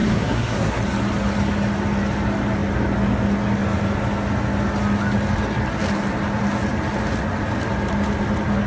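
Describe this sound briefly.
Motorboat engine heard from on board, running at a steady cruise: a constant drone under rushing water and wind noise.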